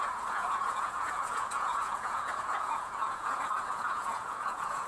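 A flock of chickens clucking continuously: many birds calling at once in a dense, steady chatter.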